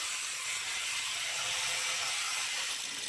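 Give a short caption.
Handheld angle grinder grinding steel.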